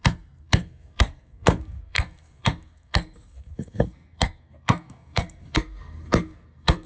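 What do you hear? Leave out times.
Hand saw cutting through a dogwood branch in several spells of rapid strokes.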